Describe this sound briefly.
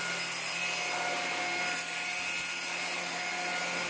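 Fakir Darky upright stick vacuum cleaner running steadily at full suction, a constant motor whine, as its floor nozzle is pushed back and forth over laminate flooring.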